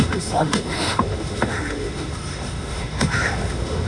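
A cleaver chopping pieces of goliath grouper on a wooden log block: sharp single strikes, four in the first two seconds and one more about three seconds in.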